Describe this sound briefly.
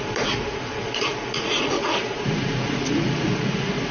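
A spatula clicking and scraping in a nonstick wok of garlic frying in butter.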